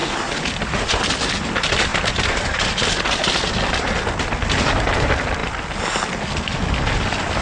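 Nukeproof Mega RS mountain bike descending a wet, muddy, rocky trail: wind rumble on the microphone with rapid clicks and knocks as the bike rattles over rocks and roots.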